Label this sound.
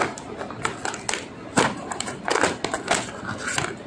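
plastic bag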